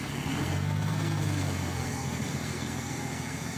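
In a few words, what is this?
truck engine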